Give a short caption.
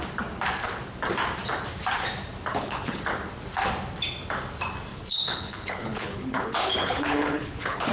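Table tennis balls clicking against paddles and bouncing on tables, many short sharp ticks at irregular intervals from several tables at once, with people talking in the background.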